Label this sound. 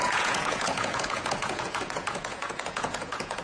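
tap shoes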